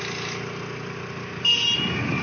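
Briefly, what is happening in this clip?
Street traffic: a steady engine and road rumble growing louder.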